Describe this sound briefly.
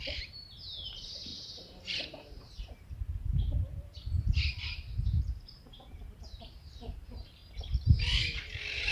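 Many small birds chirping and calling outdoors, with gusts of wind rumbling on the microphone.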